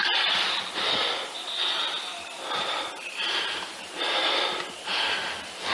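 Heavy breathing close to the microphone, soft noisy breaths roughly once a second, with one louder, sharper burst right at the end.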